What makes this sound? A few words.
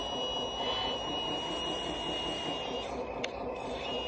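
wheel loader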